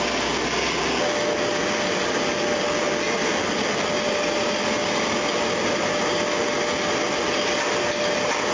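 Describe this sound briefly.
Steady drone of heavy machinery running, with a constant whining tone over it.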